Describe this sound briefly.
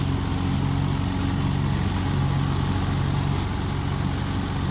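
Yanmar FX215 compact tractor's diesel engine running steadily under load while driving a 1.2 m flail mower that chops standing dry corn stalks, with scattered sharp cracks from stalks hitting the flails.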